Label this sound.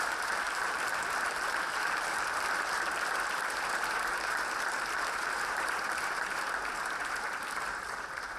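audience applause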